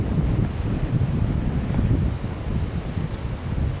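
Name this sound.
wind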